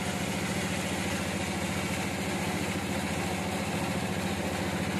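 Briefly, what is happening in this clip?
Band sawmill running steadily as its blade saws lengthwise through a large log: an even machine hum of layered pitches that holds at the same level throughout.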